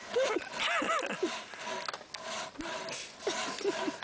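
People laughing in short bursts, strongest in the first second and a half, then fading to scattered chuckles.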